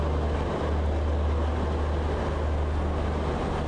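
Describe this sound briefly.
Steady low drone of an Indian Railways diesel train engine running, with a low, even hum and a rumble.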